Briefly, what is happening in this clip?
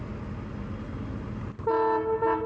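EMD WDP4 diesel-electric locomotive's 16-cylinder two-stroke engine running with a steady rumble as the train passes slowly.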